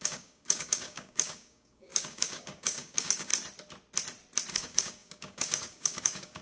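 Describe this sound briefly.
Keystrokes on a 1935 Smith-Corona Standard manual typewriter, the typebars striking the platen in quick runs of clicks, broken by short pauses.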